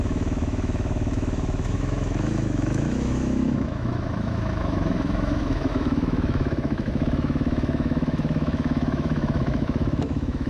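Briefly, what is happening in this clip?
A 350 cc dirt bike's engine running on slow single track, its throttle opening and closing so that the note rises and falls again and again.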